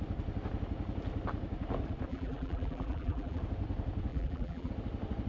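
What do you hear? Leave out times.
Adventure motorcycle engine running steadily, with a few short knocks.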